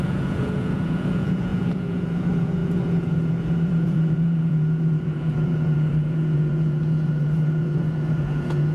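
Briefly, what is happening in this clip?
Boeing 737-900 jet engines and airframe heard from the cabin over the wing during the landing rollout.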